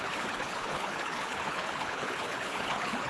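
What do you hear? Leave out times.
Steady rush of a shallow river riffle running over stones.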